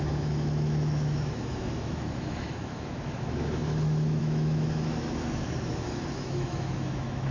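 Diesel engines of a pack of semi trucks running around the track: a steady low drone that grows and eases in loudness a few times.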